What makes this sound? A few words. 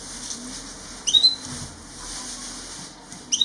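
finch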